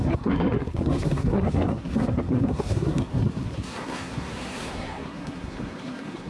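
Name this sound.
wind noise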